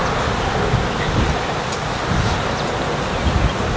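Wind rumbling on the microphone over open-air ambience, with a few irregular low thuds.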